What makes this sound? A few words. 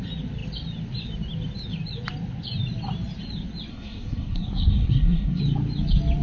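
rooster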